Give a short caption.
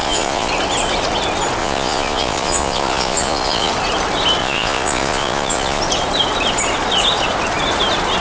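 Steady rush of wind and road rumble while moving along the road, with many short, high bird chirps scattered throughout.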